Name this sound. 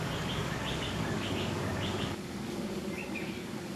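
bird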